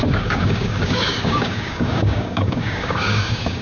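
Car cabin noise: a steady low rumble with rustling and scattered light clicks as the people in the seats move.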